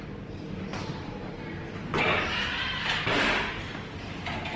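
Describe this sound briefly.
Nami Blast electric scooter being pressed down on its suspension and rocked on a tiled floor: four short rattling, scraping bursts, each fading quickly.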